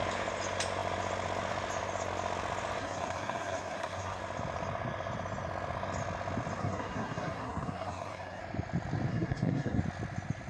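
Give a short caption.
Diesel engine of a new Valtra A.95 tractor running steadily under load while pulling a disc harrow through the soil, being run in, and slowly fading as it moves away.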